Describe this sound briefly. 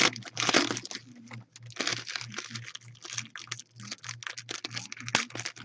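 Foil wrappers of Panini Prizm football card packs being torn open and crumpled by hand: repeated bursts of crinkling and tearing foil over a steady low hum.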